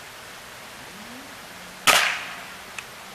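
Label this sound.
air rifle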